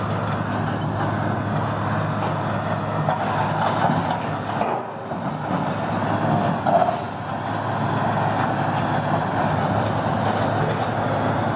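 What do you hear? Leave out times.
Morbark 4600XL horizontal grinder, powered by a 1050 hp Caterpillar C27 diesel, running under load as it grinds wood: a loud, steady heavy engine hum under a dense din of wood being shredded, with scattered sharp knocks.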